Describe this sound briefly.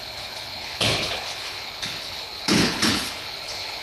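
A few sudden knocks and clatters of bakery work over steady room noise.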